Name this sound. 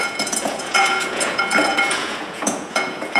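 clinking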